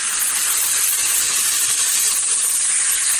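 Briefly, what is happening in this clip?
Pepper-crusted steaks frying in clarified butter in a pan: a steady sizzle that grows slightly louder.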